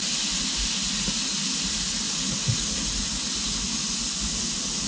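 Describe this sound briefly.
Lush Lucky Cat bath bomb fizzing out in water: a steady soft hiss of its foam's tiny bubbles popping, slowly fading as the fizz dies down.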